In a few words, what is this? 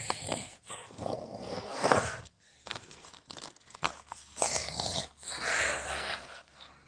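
breathing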